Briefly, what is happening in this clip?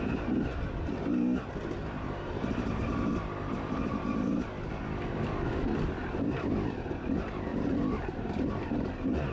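Yamaha YZ250X two-stroke dirt bike engine revving up and down in short, uneven bursts as the throttle is worked over rough trail.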